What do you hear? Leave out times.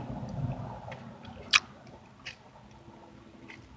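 Close-up wet chewing and lip-smacking of a mouthful of pineapple pie with whipped cream, with sharp smacks as cream is licked off the fingers. A few low hums come in between.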